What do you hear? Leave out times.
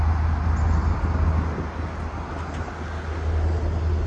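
Wind rumbling on the microphone over an outdoor background, with a far-off diesel freight train, led by several locomotives, approaching along the line.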